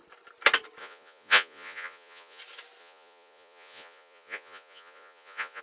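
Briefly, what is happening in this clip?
Hand pop-rivet tool setting rivets that hold a new IEC power inlet in an ARP Quadra's back panel: irregular small metallic clicks as the handles are worked, with a few much sharper snaps among them.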